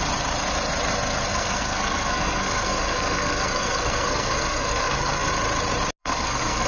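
Skoda Rapid's diesel engine idling steadily, making a lot of sound, heard close up from the engine bay. The sound cuts out for an instant near the end.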